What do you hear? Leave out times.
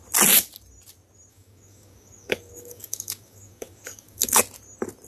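Protective covering being torn off a homemade jataí bee bait box by hand, in irregular bursts of tearing, a few much louder than the rest.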